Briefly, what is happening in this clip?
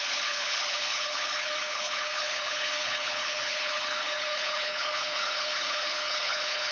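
ESU LokSound 4.0 sound decoder in a Fleischmann BR103 model electric locomotive, playing the locomotive's running sound through its small speaker. A whine rises in pitch as the locomotive speeds up and holds steady over a constant hiss.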